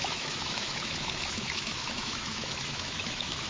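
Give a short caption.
Small mountain stream running, a steady rush of flowing water.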